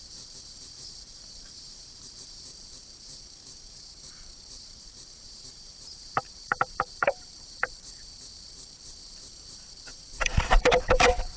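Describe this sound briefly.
Underwater recording: a steady high hiss with bouts of rapid sharp clicks and knocks.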